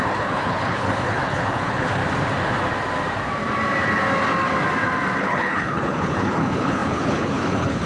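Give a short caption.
Oslo SL95 articulated trams running on street track.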